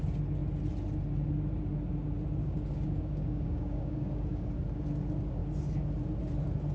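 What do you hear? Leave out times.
MTR Q-Train metro car running, heard from inside by the doors: a steady low hum over an even rumble of wheels on track.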